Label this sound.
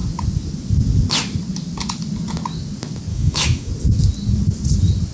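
airsoft rifle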